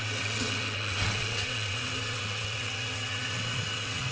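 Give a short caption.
Steady whirring hum of a radio-controlled three-axle tipper truck's electric drive as it rolls slowly along.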